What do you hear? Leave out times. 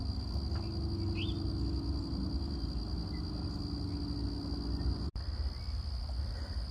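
Insects trilling steadily outdoors, a single unbroken high-pitched tone, over a faint low rumble.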